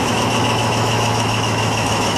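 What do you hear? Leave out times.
Thai diesel locomotive's engine idling with a steady low hum.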